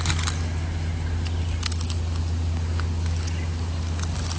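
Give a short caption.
A steady low rumble holds at an even level throughout, with a few faint crackles of footsteps on dry ground.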